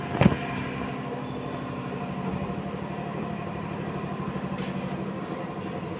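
A steady machine hum with a fast, even pulse, and a sharp click about half a second in.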